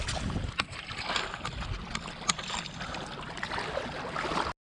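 Water splashing and sloshing around a hand holding a peacock bass in the shallows as it is released, with many small drips and splashes. The sound cuts off suddenly near the end.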